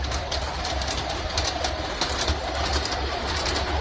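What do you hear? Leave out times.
A model electric locomotive and its freight wagons running along a model railway track.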